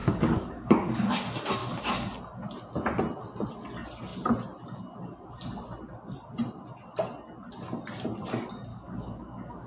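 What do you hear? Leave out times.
Kitchen tap running into a sink while dishes are rinsed, with knocks and clatter of pans and utensils.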